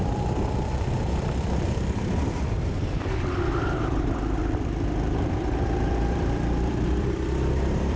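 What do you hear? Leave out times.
Go-kart engine running at racing speed, heard from the driver's seat, its pitch rising and falling again and again as the kart speeds up along the straights and slows into the corners.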